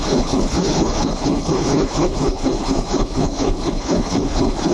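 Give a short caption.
2-8-2 saddle tank steam locomotive running, heard up close at the driving wheels: a fast, even rhythm of exhaust chuffs over the clank of the running gear and wheels on the rails.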